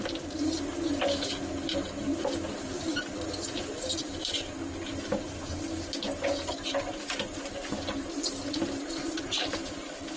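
Scattered small clicks and scratchy rustles over a steady low hum, with one sharper click about four and a half seconds in: handling noise from marking fabric on a floor with chalk and a tape measure.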